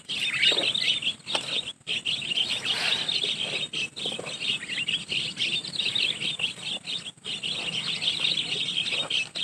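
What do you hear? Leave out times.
Dense, continuous high chirping and chattering of many small birds, with a few clearer whistled notes now and then.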